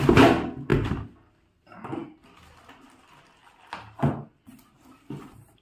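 Cardboard carton scraping and rustling as a plastic vacuum cleaner tank is lifted out of its box in the first second or so, followed by a few scattered knocks and rustles as it is set down and the box is handled.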